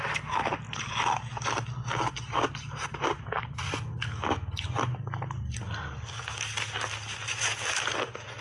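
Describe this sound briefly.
Close-up crunching and chewing of shaved ice coated in milk powder.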